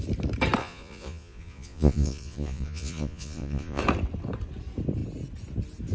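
Aerosol spray-paint cans being handled and worked on a painting: a few short knocks and hisses, the loudest a sharp knock about two seconds in, over a low steady rumble.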